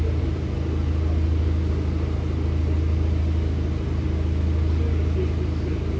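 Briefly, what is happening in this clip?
Bus engine and drivetrain running with a steady low drone, heard from inside the bus.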